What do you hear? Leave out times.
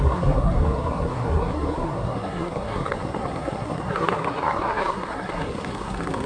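Fatbike tyres rolling on asphalt: a steady road hum with a low rumble.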